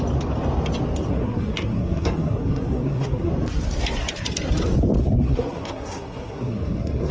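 Steady low rumble of city background, with scattered light clicks from turquoise-fronted amazon parrots pecking at fruit and seed, and whooshes of flapping wings about five seconds in and again near the end as a parrot takes off.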